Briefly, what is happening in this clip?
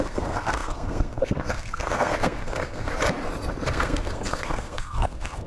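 Freezer frost being bitten and chewed close to the microphone: a dense, continuous run of crisp icy crunches and crackles.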